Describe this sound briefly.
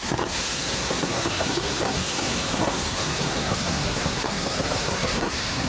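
Motorboat under way: wind buffeting the microphone.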